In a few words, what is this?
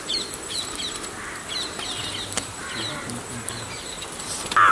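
crow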